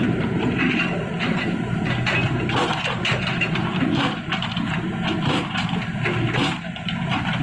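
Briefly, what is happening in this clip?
Diesel engine of a JCB 3DX backhoe loader running under load, with irregular sharp knocks and clanks of the backhoe bucket working in soil and gravel.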